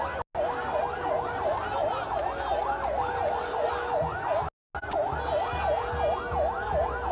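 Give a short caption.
A large crowd cheering and shouting over a fast, repeating rising-and-falling siren wail, with a held horn-like tone that sounds on and off.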